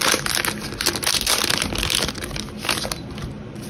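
Plastic trading-card pack wrapper crinkling and crackling as hands work it, in irregular bursts with the loudest crinkle about one and a half seconds in, dying down near the end.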